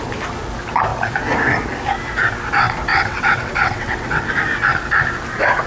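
French bulldog panting in quick short breaths, about three a second. A brief, sharper sound comes about a second in.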